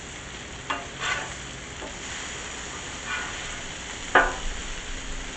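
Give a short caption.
Shrimp and vegetables sizzling steadily on a Blackstone flat-top steel griddle, with a metal spatula scraping and flipping on the plate a few times.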